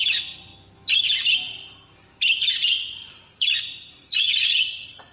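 Caged pet parrots (budgies and cockatiels) chirping in short clusters of rapid high chirps, about five clusters roughly a second and a quarter apart.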